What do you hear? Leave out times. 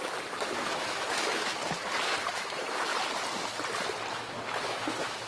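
People wading through shallow marsh water and tall grass: boots sloshing and splashing in water and mud, with stems swishing against clothing, in an uneven walking rhythm.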